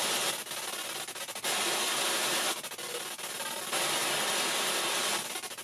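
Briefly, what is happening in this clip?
FM radio static hissing from a Teufel Boomster speaker as it scans through the frequencies without finding a station.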